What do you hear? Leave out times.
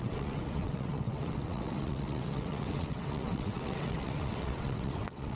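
Steady road noise from a vehicle travelling on a wet road: engine, tyre hiss and wind buffeting on an exposed microphone.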